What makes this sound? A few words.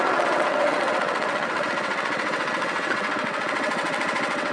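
kart engine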